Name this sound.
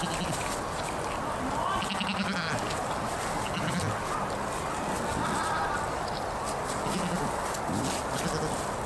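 goat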